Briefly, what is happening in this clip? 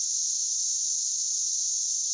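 Loud, steady chorus of periodical cicadas, a continuous high-pitched hiss-like drone that holds without a break or change. The filmed females are silent; the calling comes from the males around them.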